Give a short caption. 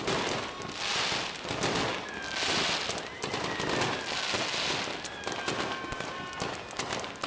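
Fireworks and firecrackers going off all over the city, a dense, continuous barrage of bangs and crackling pops with occasional short falling whistles.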